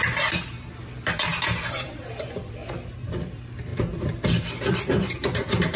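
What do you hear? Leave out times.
A hand scraper scraping old caulk off the rim of a stainless steel sink. It works in runs of quick rasping strokes, with short pauses between runs.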